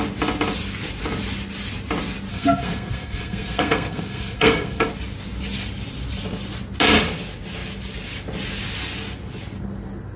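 A surface being scrubbed by hand to lift stubborn grime. Continuous rubbing, broken by a few short, sharper scrapes and squeaks; the loudest comes about six and a half seconds in.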